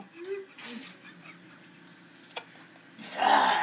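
A man drinking from a bottle, quiet for most of the time, then a loud breathy gasp near the end as he comes off the bottle after gulping straight lemon juice.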